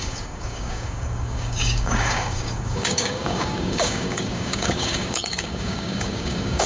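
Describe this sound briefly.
Metal tire-changing tools clinking against the wheel and floor.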